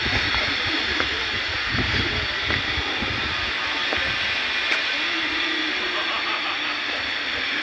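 Steady hissing outdoor background noise with a low rumble, and a faint voice in the distance about six seconds in.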